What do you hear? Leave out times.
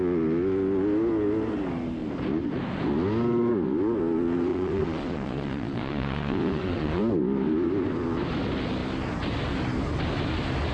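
Yamaha YZ250F's 250 cc four-stroke single-cylinder engine revving hard under race throttle. Its pitch climbs and falls again and again as the rider goes on and off the gas and shifts through the gears, with two short dips in loudness.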